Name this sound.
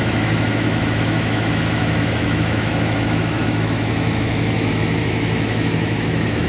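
fire truck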